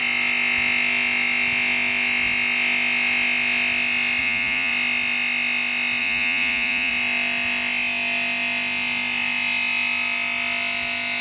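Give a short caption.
Diamond blade of a CNC five-axis bridge saw cutting a stone slab: a loud, steady whine with a constant high tone over a low hum from the blade motor.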